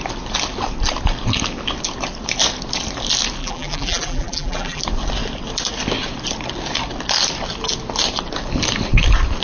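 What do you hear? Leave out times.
Close-up crunching and chewing of papdi chaat, crisp fried wafers with toppings, eaten by several people at once as a steady run of irregular crisp crunches.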